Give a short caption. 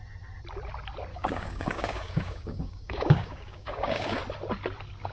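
Hooked smallmouth bass splashing at the side of a kayak as a landing net is swept through the water to scoop it, in irregular surges.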